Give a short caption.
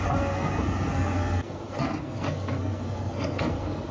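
Diesel engine of a Tata Hitachi 210 excavator running steadily as it digs and dumps fly ash.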